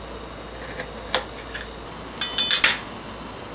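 Metal knife clinking against a ceramic plate while cake is cut on it: a couple of light taps, then a quick run of sharper clinks, the loudest about two and a half seconds in.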